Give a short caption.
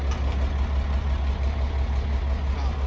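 Vehicle engine idling steadily with a low rumble, with a few faint clicks on top.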